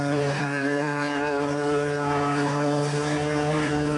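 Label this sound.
orbital sander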